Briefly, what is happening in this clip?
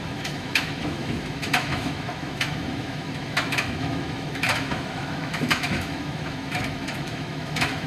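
Miele PT 5136 tumble dryer running.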